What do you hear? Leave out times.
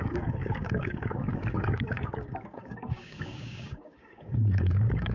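Scuba diver breathing underwater through a regulator.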